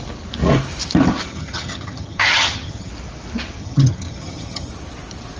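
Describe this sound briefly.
Small steel brake-pad clips clinking and clicking as they are worked onto a 2012 Ford Expedition's front brake caliper bracket and knocked against the workbench. The sound comes as scattered metal clicks and knocks.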